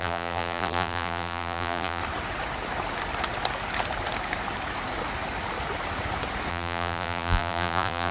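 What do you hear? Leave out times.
Water rushing and swirling steadily in a whirlpool vortex.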